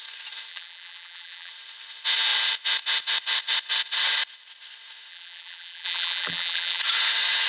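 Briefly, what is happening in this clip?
MIG welder laying stitch welds on thin steel body panel.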